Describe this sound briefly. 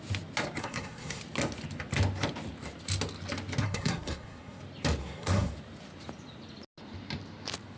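Plastic clicking and knocking of an LG washing machine door lock switch being worked into place inside the door opening.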